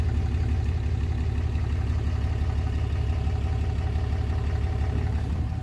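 Engine of a straight-piped 2015 Ram 3500 pickup idling, a steady deep, fast pulsing from the open exhaust.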